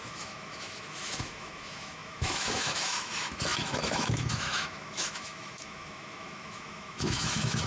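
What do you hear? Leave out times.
Unboxing handling noise: a plastic LED laser projector, its plastic mounting stake and power adapter lifted, turned and set down in a polystyrene foam packing tray.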